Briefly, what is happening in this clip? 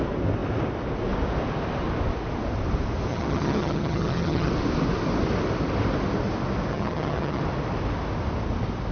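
Sea waves breaking and washing over the rocks of a seawall.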